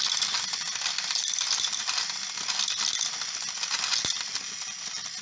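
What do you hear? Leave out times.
Hand-cranked plastic mechanism of a Plarail toy coal hopper clicking and rattling as it is turned. Small plastic balls clatter down into a plastic toy wagon below.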